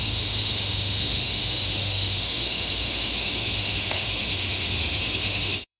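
Steady outdoor background noise: an even hiss with a low hum under it, which cuts off to silence near the end.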